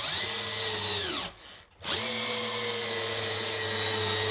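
Cordless drill/driver with a socket bit driving a 3/8-inch lag bolt through a steel pipe into the wall. The motor whines up, runs for over a second and winds down. After a short pause it runs again steadily under load.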